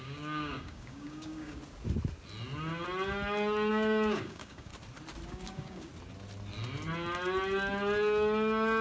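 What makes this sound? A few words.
cattle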